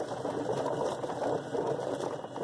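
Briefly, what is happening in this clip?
Whizbang chicken plucker running, its spinning plate tumbling a scalded chicken against the rubber plucking fingers with a dense, irregular mechanical clatter. The owner says the plucker is still binding a little, and thinks that is because it is a heavier bird.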